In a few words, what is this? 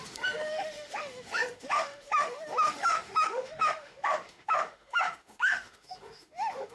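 puppy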